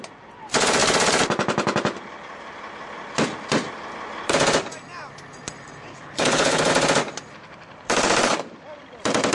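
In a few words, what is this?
machine gun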